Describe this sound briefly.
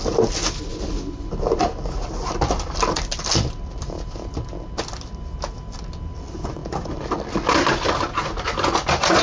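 Small cardboard trading-card boxes and card packs being handled on a table.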